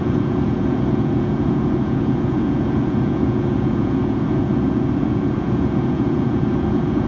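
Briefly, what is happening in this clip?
Steady drone of a Boeing 757-200's jet engines and airflow heard from inside the passenger cabin in flight, heavy and low, with a faint steady whine above it.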